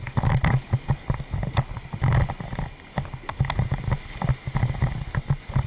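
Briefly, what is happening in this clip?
Inflatable raft on choppy river water: rushing, splashing water with a run of irregular knocks and thumps close to the camera.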